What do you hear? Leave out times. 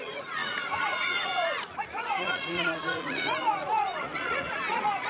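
A crowd of men calling out and shouting at once, many voices overlapping.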